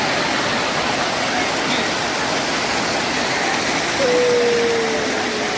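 Rushing water of waterfall rapids, a steady rush with crowd voices under it. About three and a half seconds in, a single held tone sounds for about a second and a half, falling slightly in pitch.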